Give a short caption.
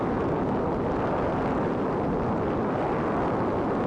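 Steady, loud rush of wind blowing over the microphone of a camera mounted on a hang glider in flight.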